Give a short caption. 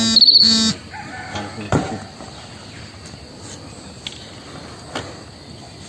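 Outdoor rural ambience: a steady high insect drone with scattered bird chirps, and a few knocks and clicks from a metal gate as people climb over it and lift a bicycle across.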